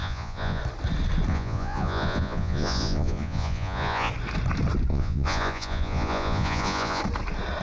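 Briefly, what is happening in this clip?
Mountain bike riding fast down a loose gravel trail: wind buffets the bike-mounted or helmet microphone, and the tyres run over stones while the bike rattles and knocks over the bumps.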